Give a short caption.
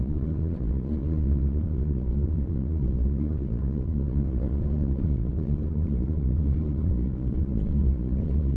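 Steady road and engine noise inside a moving car's cabin at highway speed: an even low rumble.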